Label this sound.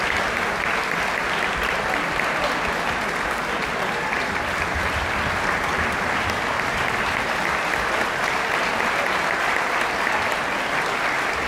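applause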